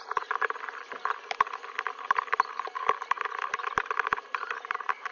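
Metal blade scraping and chipping shattered back glass and adhesive off an iPhone 13 Pro Max frame: a dense run of irregular scratchy clicks and crackles over a steady hiss.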